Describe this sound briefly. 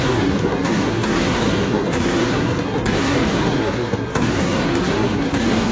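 Fireworks display.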